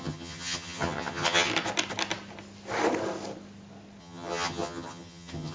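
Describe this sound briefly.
Tarot deck shuffled by hand on a wooden table.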